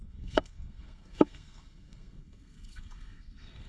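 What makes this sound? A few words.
knocking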